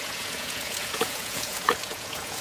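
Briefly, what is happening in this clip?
Filtered water pouring in a steady trickle from a squeeze-filter bag into a plastic bottle, with a couple of light clicks of the bottle being handled.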